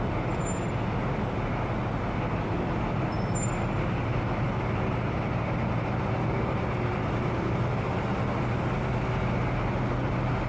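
Steady low drone of locomotives running in a rail yard, with a constant low hum and no separate knocks or horn.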